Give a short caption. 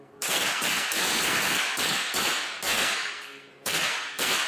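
Semi-automatic .22 LR rifle fire from a Ruger 10/22 with an Archangel stock and a CMMG .22 conversion AR-15 on an indoor range. Each sharp crack trails a long echo.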